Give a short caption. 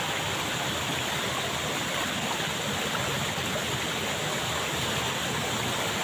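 A shallow rocky stream rushing over stones and small rapids, with a waterfall upstream.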